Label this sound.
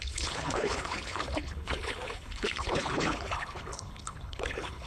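kayak paddle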